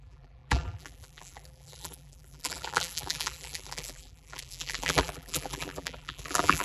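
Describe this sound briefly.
Kitchen handling sounds: a sharp knock, rustling, and dry rolled oats poured from a bag into a ceramic bowl on a glass kitchen scale, with scattered clicks.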